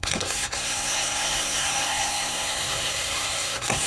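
Tape-machine transport winding the tape at speed: a clunk, then a steady mechanical whir for about three and a half seconds, ending with another clunk and a quick run-down.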